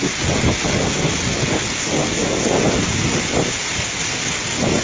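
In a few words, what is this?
engine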